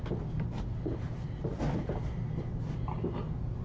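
Scattered soft knocks, clicks and rustles of things being handled in a small room, over a low steady hum.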